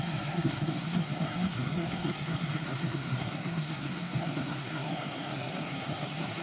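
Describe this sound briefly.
Cordless drill with a 5 mm bit opening out a pilot hole in sheet metal: a few short trigger blips.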